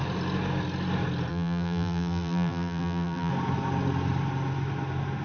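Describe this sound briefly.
Sonalika tractor's diesel engine running steadily while it pulls a rotary tiller through soil.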